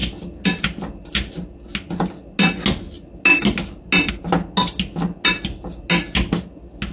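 Wire potato masher striking the bottom of a nonstick saucepan while mashing boiled potatoes: a run of short metallic clanks, roughly two a second, stopping shortly before the end.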